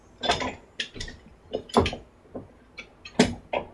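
Zyliss vise being seated and worked into place in its notch on a flat milling table: a string of about nine irregular clicks and light knocks, the loudest about three and a half seconds in.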